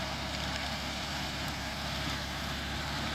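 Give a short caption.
Landini 10000 tractor running steadily under load while driving a Kirchner flail mulcher through tall dry weeds. The sound grows slowly louder as the tractor comes closer.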